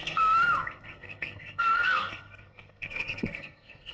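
Birds chirping in a dawn chorus: many quick, repeated high chirps, with two louder whistled calls that rise and then fall, one about half a second in and one about two seconds in.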